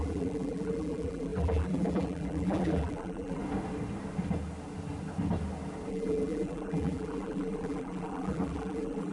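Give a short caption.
Running noise inside a 24-series sleeper coach moving at speed: a steady hum and rumble, with repeated clacks and thumps of the wheels over rail joints.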